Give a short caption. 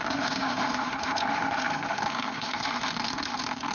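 Hot engine coolant from the Prius's coolant heat storage (CHS) tank circuit gushing out and splashing steadily below; it starts suddenly and keeps running.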